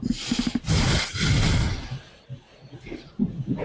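A person breathing out loudly close to a microphone: a short breathy voiced sound, then an airy exhale lasting about a second, followed by softer breath noises.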